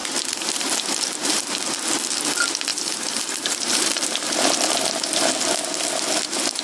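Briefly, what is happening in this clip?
Steady rain, a dense, even spread of many small drop hits on a nearby surface.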